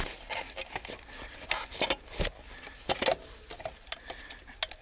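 Sharp clicks and clacks with jingling keys: an e-bike battery being unlocked with its key and swapped for a fresh one.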